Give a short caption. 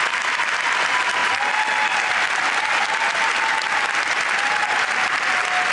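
Arena audience applauding steadily after an ice dance performance.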